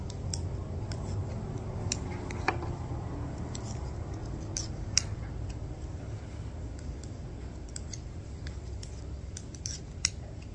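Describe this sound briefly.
Metal knitting needles clicking and scraping against each other as stitches are knitted: faint, irregular clicks, a few at a time, over a steady low hum.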